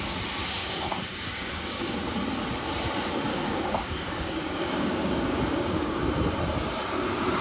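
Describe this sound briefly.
Airbus A321's twin jet engines running at low thrust as the airliner rolls along the runway.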